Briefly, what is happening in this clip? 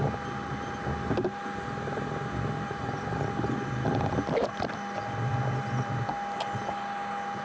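Hand sanding of a knife handle: irregular rubbing and scraping of abrasive against the handle, with scattered light taps, over a steady hum.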